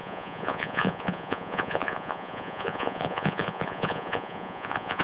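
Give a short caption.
Computer keyboard being typed on.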